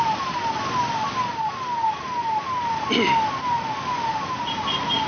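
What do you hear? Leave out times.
Ambulance siren sounding through heavy traffic.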